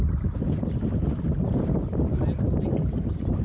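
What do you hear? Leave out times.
Wind buffeting the microphone on an open river raft.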